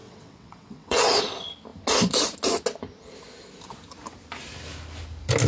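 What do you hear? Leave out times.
Loose plastic LEGO pieces clicking and rattling in several short bursts.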